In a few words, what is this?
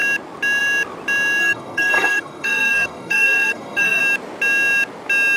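variometer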